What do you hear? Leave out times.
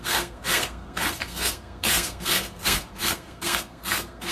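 Hand sanding along the edge of a wooden tabletop, rubbing off the overhanging decoupage paper so it trims cleanly along the edge.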